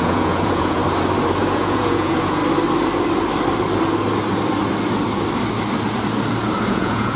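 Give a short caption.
Heavy diesel trucks driving past on a wet road: engines running under load and tyres hissing through water, among them a UD Quester GWE 370 tractor unit hauling steel.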